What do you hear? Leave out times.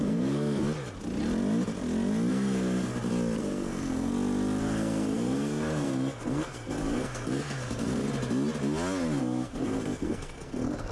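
KTM enduro dirt bike engine revved up and down in repeated throttle blips, under load as it claws up a rocky step.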